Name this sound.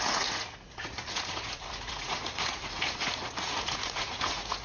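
plastic bag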